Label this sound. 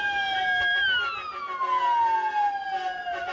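siren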